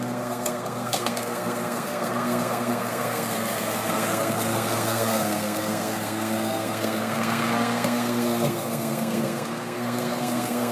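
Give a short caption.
Corded electric lawn mower running at full speed while cutting grass: a steady motor-and-blade hum whose pitch wavers slightly.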